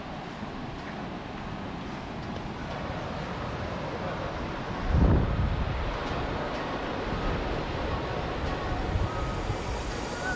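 Wind blowing across the microphone over a steady wash of noise, with one strong low buffet about four and a half seconds in.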